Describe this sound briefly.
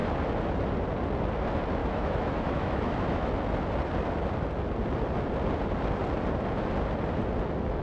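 Loud, steady wind noise from air rushing over a camera microphone mounted on a hang glider's wing in flight.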